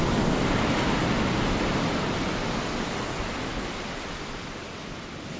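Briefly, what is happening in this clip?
Ocean surf breaking on a beach: a steady wash of waves.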